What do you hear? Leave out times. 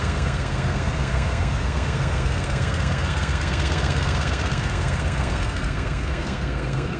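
Rental go-karts running slowly in a pit lane.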